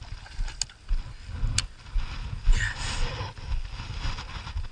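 Irregular low thumps and rubbing from a body-worn GoPro Hero 4's microphone brushing against clothing as the wearer moves, with two sharp clicks in the first two seconds and a brief rush of noise about three seconds in.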